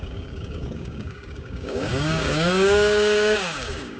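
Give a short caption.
Two-stroke chainsaw running at high revs and cutting into the trunk, its pitch sagging under load several times.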